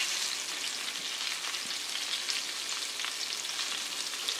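Flour-dusted herrings shallow-frying in hot oil in a wide pan: a steady sizzle with small scattered crackles. The fish are late in frying, browned and nearly crisp.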